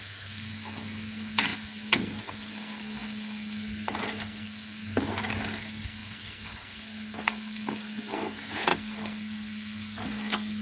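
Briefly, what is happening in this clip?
Stone veneer being set by hand: irregular clinks, taps and scrapes of stone and a tool against stone and mortar.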